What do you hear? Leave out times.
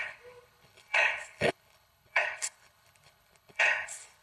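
Kitchen knife chopping down onto a cutting board.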